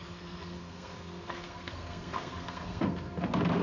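Empty plastic 5-gallon water jugs knocking against each other and the pickup's bed as they are loaded, several sharp hollow knocks about three seconds in, over a steady low hum.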